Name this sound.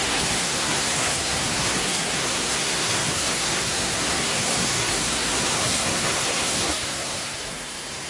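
waterfall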